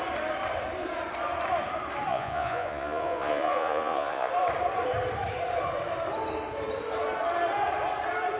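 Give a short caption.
Basketball bouncing on a hardwood gym court during a game, under constant overlapping voices of players and spectators in a large gymnasium.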